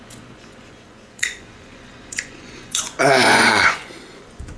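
A few faint mouth clicks from the last chewing, then a man's loud open-mouthed "aah" with his tongue out, lasting under a second, about two and a half seconds in.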